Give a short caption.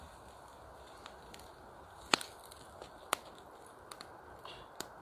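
Wood campfire crackling, with a few sharp pops.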